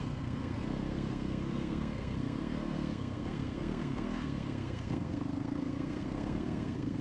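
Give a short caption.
Yamaha YZ450FX dirt bike's single-cylinder four-stroke engine running steadily as the bike rides along a trail, heard close from on board.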